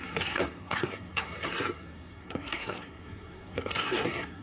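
Spatula folding flour into whipped egg whites in a mixing bowl: irregular soft scraping strokes through the thick batter, with a couple of sharp clicks of the spatula against the bowl about a second in.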